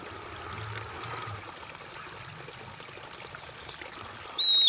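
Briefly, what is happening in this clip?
Oriental magpie-robin singing loud, whistled phrases that slide up and down, in about five bouts, over a steady trickle of running water. A faint high buzz comes and goes.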